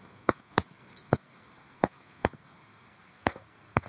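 Fingertip taps on a phone touchscreen: about eight sharp, separate clicks at uneven spacing, with quiet between them.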